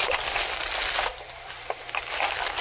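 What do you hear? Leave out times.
Shredded cheese being dropped onto melted cheese sauce in a frying pan.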